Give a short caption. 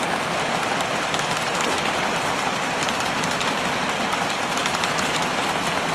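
HO scale model freight train rolling past, its metal wheels on the track making a steady rattling hiss dotted with small clicks.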